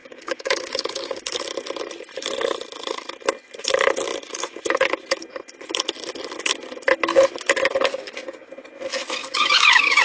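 Hard plastic speaker housings being handled and fitted back together, with irregular clicks, knocks and scrapes of plastic and a screwdriver against the case.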